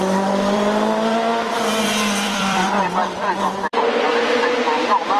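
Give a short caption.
Hill-climb race cars, one run after another, driving hard through tight bends: engine notes climb and drop again and again with the throttle and gear changes. Several runs are joined by abrupt cuts.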